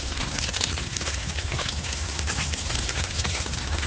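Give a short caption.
Dry grass burning, crackling with many small sharp pops over a low steady rumble.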